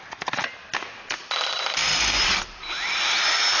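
Several sharp clicks and knocks of metal parts being handled, then a cordless drill running in two stretches over the last two seconds, with a brief pause between.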